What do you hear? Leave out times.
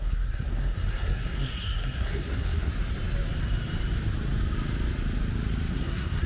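Street traffic in heavy rain: a steady low rumble of vehicle engines with rain hiss over it. A few brief higher-pitched sounds come through now and then.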